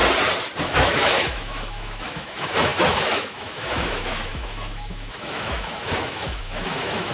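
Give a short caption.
Large plastic tarp rustling and crackling as it is dragged and hauled up over a woodpile.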